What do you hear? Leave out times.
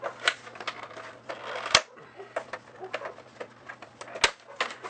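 Plastic back cover of a Westinghouse LCD TV being worked apart by hand: irregular clicks and scraping as its snap clips are pried loose.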